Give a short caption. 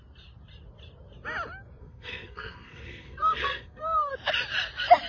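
A woman laughing hard and breathlessly: a run of quick, high, airy pulses that fade away.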